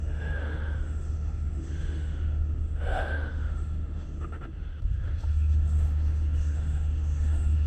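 Birds calling noisily in a tree: many short, high chirps throughout, with a few louder calls about half a second and two and a half seconds in. Under them is a steady low rumble that grows louder about four and a half seconds in.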